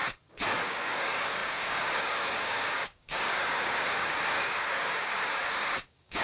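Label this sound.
vacuum cleaner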